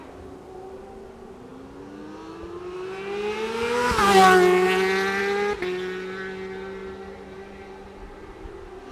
Jacksons Ln, Scarborough, UK - Gold Cup 2020 ...
Gold Cup 2020 ... 600 odds then 600 evens practice ... Memorial Out ... dpa 4060s to Zoom H5 ...